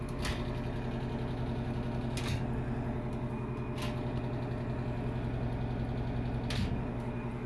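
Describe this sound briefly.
Whirlpool top-load washing machine running.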